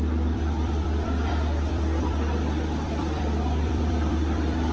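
Steady low diesel drone of a passenger train standing at the platform, its engine idling.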